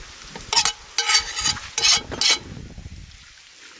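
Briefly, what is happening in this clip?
Cooked rice being scraped off a round aluminium tray into a large metal pan over a campfire.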